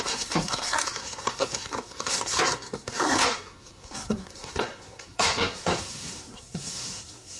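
Packaging of a trading-card hobby box being handled: the box slid out of its outer case and set down on a table, giving a series of knocks and short scrapes, the loudest about three seconds in.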